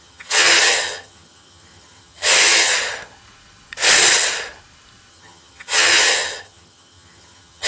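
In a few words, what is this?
voice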